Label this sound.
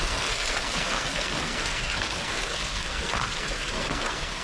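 running water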